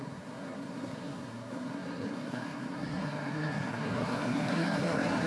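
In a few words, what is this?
ATV engine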